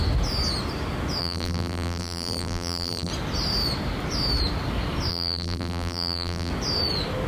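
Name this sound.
bird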